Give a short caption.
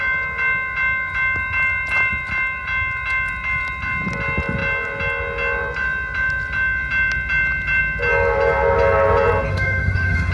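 Grade-crossing bells ring steadily throughout while an Amtrak Capitol Corridor train led by an F59PHI diesel locomotive sounds its horn in the crossing pattern: long, long, short, long.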